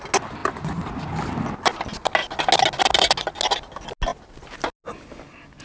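Scattered metallic clinks, light scrapes and a few sharp clicks of wrenches and bolts against a steel patio heater base as the wheel axle is bolted on.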